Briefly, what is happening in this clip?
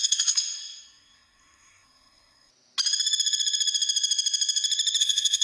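Common flameback woodpecker calling.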